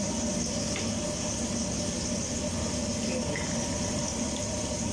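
Water running steadily, with a few faint light clicks.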